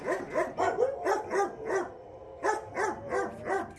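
A dog barking in a fast run, about four barks a second, with a short pause about halfway through before the barking starts again.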